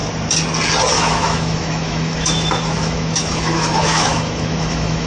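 A metal ladle stirring wet rice and soya chunks in a metal pot: soft scraping swishes with several sharp clinks of the ladle against the pot, over a steady low hum.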